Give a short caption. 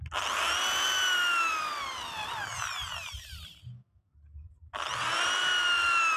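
Electric hand drill with a long spiral wood bit boring holes into a timber beam to clear a mortise.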